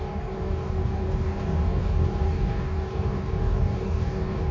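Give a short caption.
Scania K230UB bus's rear-mounted five-cylinder diesel engine running, heard from inside the passenger saloon.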